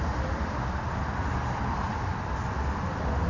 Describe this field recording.
ambience nature vs. the new S2 motorway